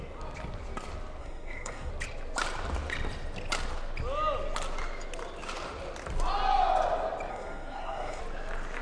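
A badminton rally: several sharp cracks of rackets striking the shuttlecock, bunched around the middle, with court shoes squeaking on the court surface.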